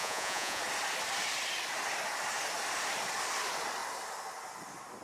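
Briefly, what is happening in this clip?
PKP Intercity ED160 (PESA Dart) electric multiple unit passing at speed.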